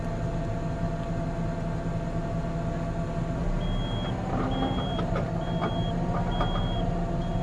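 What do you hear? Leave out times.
Tractor engine running steadily under load, powering a grain bag extractor as it winds in a grain bag while the tractor sits in neutral.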